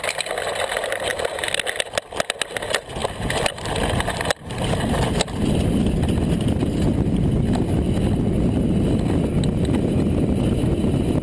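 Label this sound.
wind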